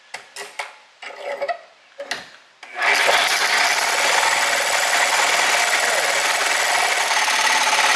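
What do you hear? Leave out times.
A few light knocks.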